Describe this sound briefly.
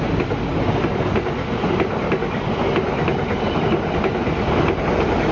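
Passenger train carriages rolling past, their wheels rumbling and clattering over the rails.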